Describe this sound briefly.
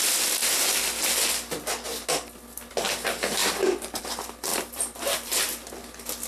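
A clear plastic bag crinkling and rustling as it is handled and opened by hand.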